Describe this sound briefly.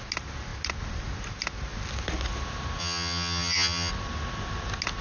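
Computer mouse buttons clicking, about seven separate sharp clicks at irregular intervals, one of them a quick double click, over a low steady hum.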